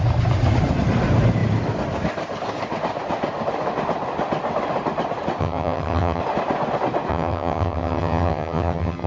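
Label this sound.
train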